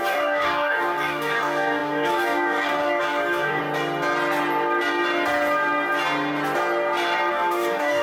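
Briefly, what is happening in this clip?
Full peal of several large bronze church bells swinging together, heard close up in the belfry: a dense, unbroken run of clapper strikes over a continuous wash of overlapping ringing tones.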